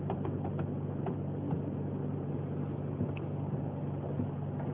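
A steady low hum over faint room noise, with a few soft clicks.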